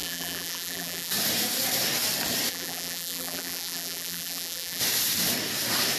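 Loose straw bedding rustling and crackling steadily as it is shaken out and spread around cows in a barn stall, with a brief ringing tone at the very start.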